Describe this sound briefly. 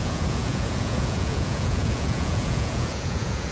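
Steady roar of a waterfall crashing into its pool.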